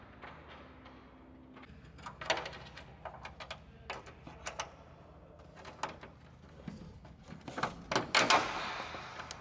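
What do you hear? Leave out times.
Small metal clicks and knocks as fastening hardware is worked into a metal bracket on an ultralight's riveted aluminium fuselage.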